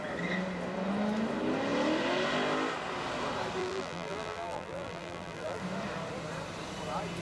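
Chevrolet C6 Corvette's V8 under hard acceleration on an autocross course. The engine pitch climbs steadily for about three seconds, drops back sharply as the driver lifts or shifts, then runs lower and steadier.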